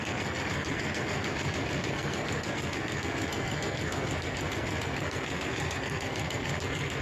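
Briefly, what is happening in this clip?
Narrow-fabric needle loom running at speed while weaving striped tape: a loud, steady, very rapid mechanical clatter.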